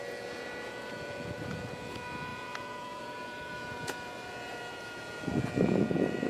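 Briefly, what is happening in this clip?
Electric-powered RC foam jet plane's motor whining as it flies overhead.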